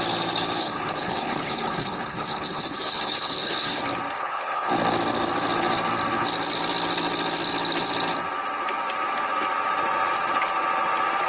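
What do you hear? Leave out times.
Sieg SX2P mini mill side-milling the eccentric strap with an end mill: a shrill, high-pitched cutting noise over the steady hum of the spindle motor.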